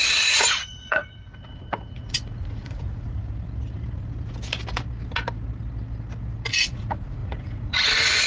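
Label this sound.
circular saw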